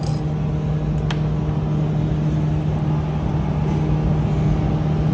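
Steady low mechanical hum of running shop machinery, with a few light clicks of metal tools being handled near the start.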